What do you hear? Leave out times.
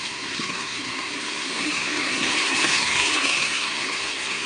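Battery-powered toy trains running on plastic Plarail-type track.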